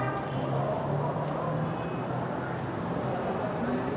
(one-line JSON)
{"title": "Tahrir Square, Al-Qahira, Ägypten - Tahrir Square", "date": "2012-05-08 15:28:00", "description": "The recording was made in the evening hours (about 9.30pm) on april 30th using a Zoom H4N. Passersby, a kid playing on a toy pan flute, an ambulance passing. In opposite is the tent camp of the democracy movement.", "latitude": "30.04", "longitude": "31.24", "altitude": "50", "timezone": "Africa/Cairo"}